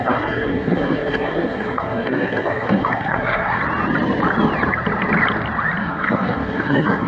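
Shallow creek water running and gurgling right at the camera, a steady rush with many small bubbling clicks and chirps.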